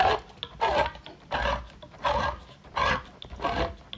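Hand-crank can opener cutting around the lid of a metal can: a grinding crunch with each turn of the handle, about seven strokes at an even pace, one every two-thirds of a second.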